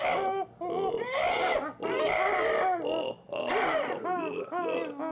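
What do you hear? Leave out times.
A man making wordless, animal-like cries: a quick run of short yelps and howls that rise and fall in pitch, with brief breaks between them.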